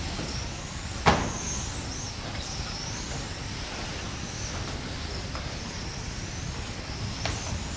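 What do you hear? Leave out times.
Small electric radio-controlled race cars running on a carpet track, their motors giving high-pitched whines that rise and fall as they accelerate and brake.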